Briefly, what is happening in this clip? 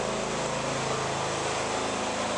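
Small gasoline engines of riding lawn mowers running steadily.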